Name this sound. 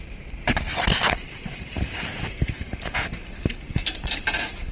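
footsteps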